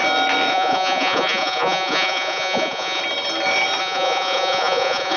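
Burner of a refrigerator-built raku kiln running with a steady hiss and whistling tones. A cluster of metal knocks and clatter comes about one and a half seconds in as the red-hot kiln's lid is opened.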